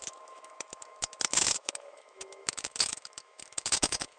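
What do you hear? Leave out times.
Hard plastic grow-tent frame connectors and poles being handled and sorted, giving many irregular clicks and clacks, with crinkling of a plastic parts bag.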